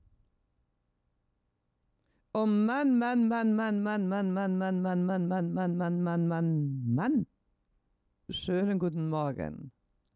Speech > Conversation / Crowd
O Mann Mamm Mann, Schönen Guten Morgen
woman, girl, voice, german, fx, background, talk, female, vocal, speak